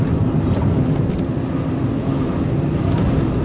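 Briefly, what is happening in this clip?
Car driving along a street, heard from inside the cabin: a steady hum of engine and tyre noise, with a few sharp knocks.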